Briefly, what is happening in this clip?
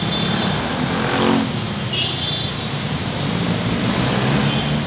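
Steady traffic noise from a busy city avenue, with vehicle engines running and passing.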